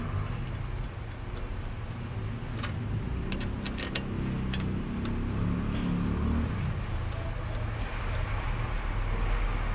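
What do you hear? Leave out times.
A truck's diesel engine idling steadily.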